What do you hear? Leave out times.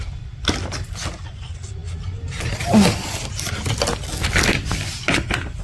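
Plastic packaging of a stationery gift set crinkling and rustling as it is handled and opened, with a few sharper crackles.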